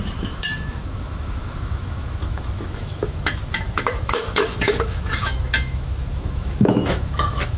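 Metal engine parts clinking and tapping together as they are handled. Scattered light clinks, a quick run of them around the middle and a heavier knock about six and a half seconds in, over a steady low hum.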